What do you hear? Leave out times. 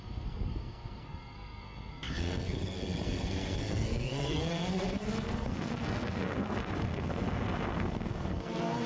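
DJI Phantom 2 quadcopter's motors and propellers, heard from the camera mounted on the drone.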